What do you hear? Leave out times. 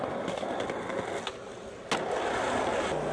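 Skateboard wheels rolling over concrete, broken by many sharp pops and clacks of the board during tricks and landings, and a grind along a ledge.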